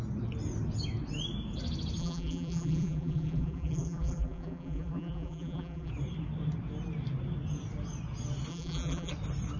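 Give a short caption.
Small birds chirping repeatedly over a steady low background hum, with sharp clicks of a metal fork against a ceramic baking dish and the sounds of spaghetti being eaten.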